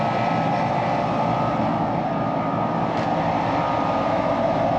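Air-conditioning equipment running steadily: an even mechanical hum and rush with a constant whine over it, and a faint tick about three seconds in.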